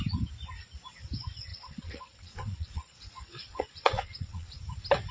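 Domestic fowl clucking: short notes repeated about three times a second, with a few sharp clicks near the end.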